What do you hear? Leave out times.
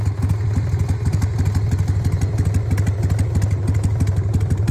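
2002 Harley-Davidson Sportster XLH883's rigid-mounted, carbureted, air-cooled OHV V-twin idling with a steady, uneven beat.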